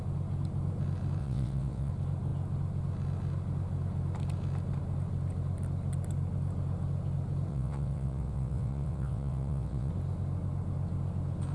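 An engine idling: a steady low hum that does not change, with a few faint clicks.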